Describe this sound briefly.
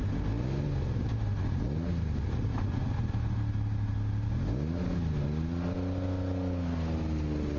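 MG Metro 6R4's 3.0-litre V6 rally engine idling and being blipped again and again, the revs rising and falling with each blip. The first blips are small.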